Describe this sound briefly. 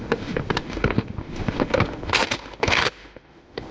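Footsteps crunching through crusted snow and brush, with jacket fabric and gear rubbing right against a body-worn camera's mic. Irregular crackles, snaps and knocks.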